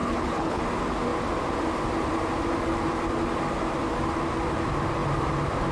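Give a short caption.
Montreal Metro Azur rubber-tyred train running, heard from inside the car: a steady loud rumble with several steady humming tones through it.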